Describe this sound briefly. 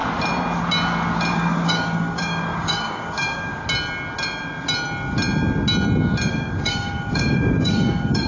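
Level-crossing warning bell.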